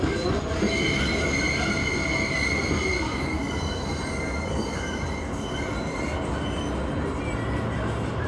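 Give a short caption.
New York City Subway L train heard from inside the car as it runs on elevated track, with a steady rumble and wheel-on-rail noise.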